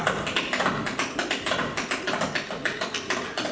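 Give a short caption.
Tap shoes striking a stage floor in a fast, continuous flurry of rhythmic taps.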